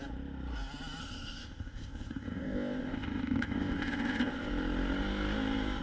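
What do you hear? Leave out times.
Dirt bike engine running while being ridden, its pitch rising and falling as the throttle opens and closes, with knocks and rattles along the way.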